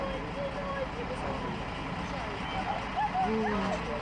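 Rescue truck's engine running steadily, with people talking in the background.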